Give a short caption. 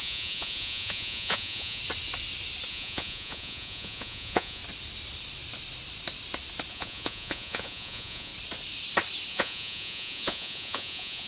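A machete splitting and trimming a green bamboo pole into strips.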